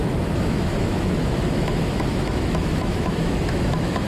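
Steady rushing background noise, with a quick run of small sharp clicks starting about two seconds in as pliers twist wire tight around wooden poles.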